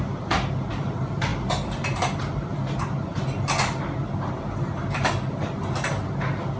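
Irregular metallic clicks and clinks as a Fanimation Benito ceiling fan's motor housing is handled and fitted up onto its ceiling mounting bracket, the loudest knock about three and a half seconds in. A steady low hum runs underneath.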